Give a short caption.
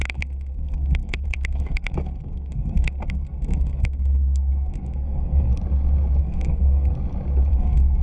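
Wind rumble on the camera microphone over the rattle and clatter of a 2017 Fuji Jari 1.5 cyclocross bike riding across bumpy grass and dirt.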